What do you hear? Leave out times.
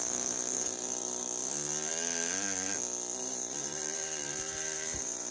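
Pneumatic carving hammer driving a steel chisel into marble: a rapid, steady buzzing chatter that starts suddenly and repeatedly wavers up and down in pitch, with a steady high hiss above it.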